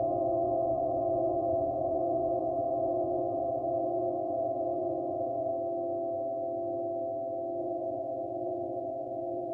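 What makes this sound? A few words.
singing bowl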